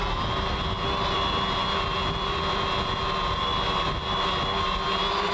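DJI Phantom quadcopter's electric motors and propellers whining steadily in flight, heard close up from the camera mounted on the drone, over a low rumble.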